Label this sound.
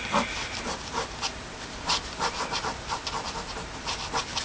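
pencil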